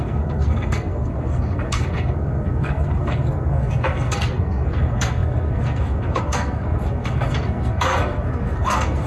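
Feet and hands knocking on the rungs of a metal extension ladder as a person climbs down it, a sharp clank every second or two, the loudest one near the end. A steady low rumble runs underneath.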